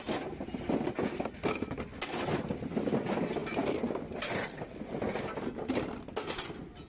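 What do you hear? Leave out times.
Husked coconuts being tossed and dropped into plastic tubs and onto a truck bed: a steady, irregular run of knocks and thuds.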